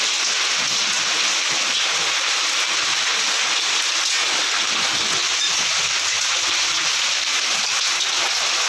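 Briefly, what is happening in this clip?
Hailstorm: heavy rain mixed with hailstones pelting a brick-paved courtyard, a steady dense hiss flecked with tiny ticks of impacts.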